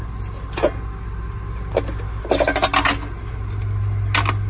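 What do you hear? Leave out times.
Metal cover of an outdoor AC disconnect box being flipped open and its pull-out block handled: a few sharp metallic clicks.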